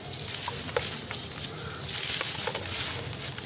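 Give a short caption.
Hands crumbling dry brown dirt clods: gritty crunching and crackling.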